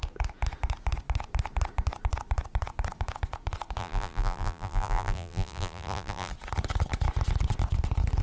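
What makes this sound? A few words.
snus box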